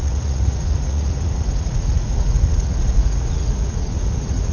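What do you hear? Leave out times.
Steady high-pitched insect chorus.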